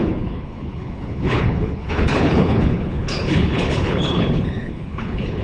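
Heavy buses rumbling past with loud rattling and clanking of metal, rising and falling in swells.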